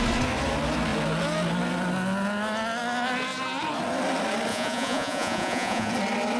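Several autocross buggy engines at full throttle, their pitch climbing steadily as the pack accelerates, with a break in the pitch about three and a half seconds in, as at a gear change.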